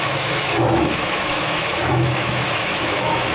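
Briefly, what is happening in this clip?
Keema, karela and peas frying in oil in a pan over a low flame, with a faint steady sizzle.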